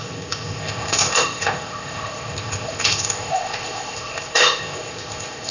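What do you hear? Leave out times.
Sharp clinks of kitchenware as boiled chicken is pulled apart by hand over a plate: four short knocks.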